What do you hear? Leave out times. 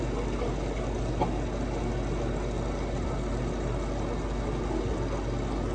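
Bathroom sink tap running in a steady stream, with two short knocks.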